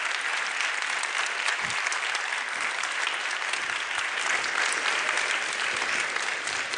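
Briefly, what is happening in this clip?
Audience applauding, a steady dense clapping that holds an even level throughout.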